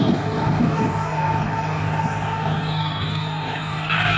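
John Deere 5039D tractor's three-cylinder diesel running steadily under load while pulling a disc harrow, with a high whine that rises in pitch over the first three seconds. The sound gets suddenly louder about four seconds in.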